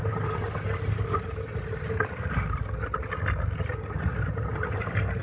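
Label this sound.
sound effect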